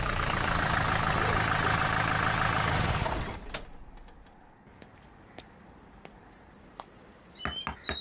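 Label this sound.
sound effects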